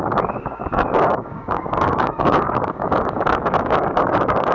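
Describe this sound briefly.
Wind rushing and buffeting over the microphone of a camera mounted on a swinging, spinning thrill ride in full motion, a loud steady rush broken by rapid crackling gusts.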